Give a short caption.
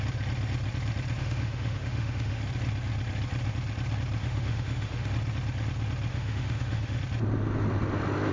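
1982 Suzuki GS1100E's air-cooled inline-four engine running steadily as the motorcycle is ridden.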